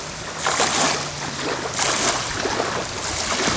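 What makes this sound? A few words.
waves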